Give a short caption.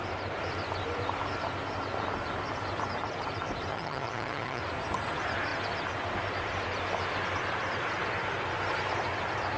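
Distant Boeing 747-400 freighter's jet engines at taxi power: a steady rumble with a faint high whine, broken by a few faint clicks.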